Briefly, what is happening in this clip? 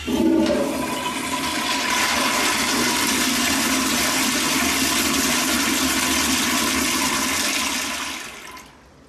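1998 Kohler Wellcomme flushometer toilet flushing a load of toilet paper.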